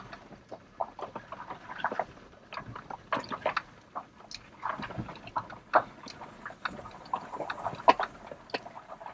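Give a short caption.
Cab of a Nissan Frontier 4x4 pickup creeping over a rutted dirt trail: a low steady rumble from engine and tyres, with irregular clicks, creaks and knocks as the truck jolts over bumps.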